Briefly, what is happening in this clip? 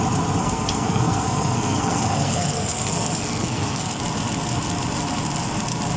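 Fried rice sizzling in a nonstick wok as a wooden spatula stirs and turns it, with scattered light clicks of the spatula against the pan, over a steady hum.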